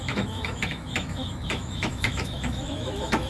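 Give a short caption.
Backyard chicken coop ambience.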